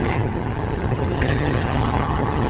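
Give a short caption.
Steady low rumble of street traffic noise, with faint, indistinct voices.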